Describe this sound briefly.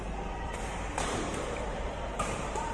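Badminton rackets striking a shuttlecock in a rally.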